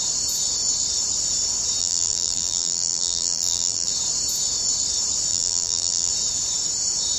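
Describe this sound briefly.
Steady, high-pitched insect chorus, a cricket-like trilling at an even level throughout, with a faint regular pulse.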